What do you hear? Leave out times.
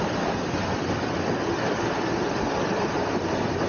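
High-pressure wash wand spraying water onto a bare motorcycle engine and frame and the trailer beside it.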